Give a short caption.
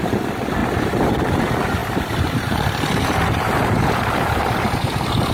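Distant John Deere 5045D tractor's three-cylinder diesel engine running steadily while cultivating, with wind rumbling on the microphone.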